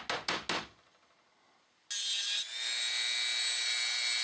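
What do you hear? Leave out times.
A few sharp handling clicks.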